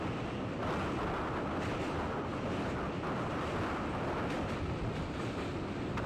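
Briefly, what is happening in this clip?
Indian Railways passenger train running across a steel truss bridge, heard close up from the coach: a loud, steady running noise of the wheels on the rails.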